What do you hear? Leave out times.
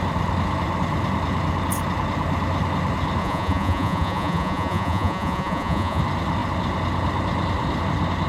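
Large diesel coach engines idling with a steady low drone, with a few brief high hisses.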